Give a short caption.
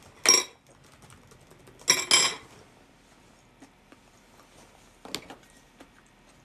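Cutlery clinking against a dish a few times, with short ringing tones.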